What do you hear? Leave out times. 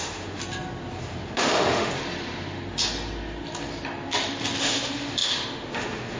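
Mobile phones being pried apart by hand with a screwdriver: irregular plastic and metal clicks, snaps and small knocks as casings and parts are levered off and set down on a metal workbench.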